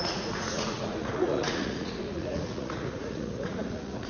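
Table tennis ball in a doubles rally, struck by bats and bouncing on the table: a handful of sharp, irregular knocks, with echo from the sports hall.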